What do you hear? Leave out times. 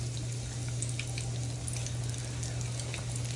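Hot oil sizzling and crackling steadily as battered onion rings deep-fry, over a steady low hum.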